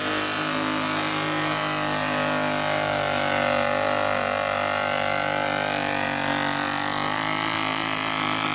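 ATV engine running at a steady speed as it tows the pulling sled, with an even engine note and a slight waver in its higher tones midway.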